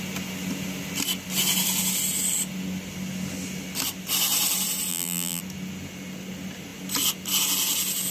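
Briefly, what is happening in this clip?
Steady low electrical hum.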